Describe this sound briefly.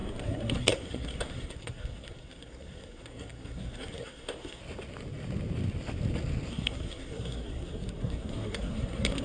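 Mountain bike running fast down a dirt trail: wind buffeting the helmet-mounted camera and tyre noise swell and fade with speed, with a few sharp clicks and knocks from the bike.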